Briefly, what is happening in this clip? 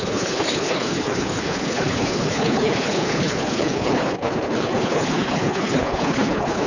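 A train running steadily over a bridge, heard from on board: an even, unbroken rush of wheel and rail noise with faint rapid ticks.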